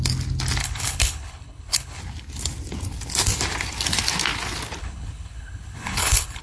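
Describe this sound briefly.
Begonia plants being cut back by hand: irregular sharp snips with crisp tearing and rustling of the leaves and stems, and plastic flower pots being knocked and shifted.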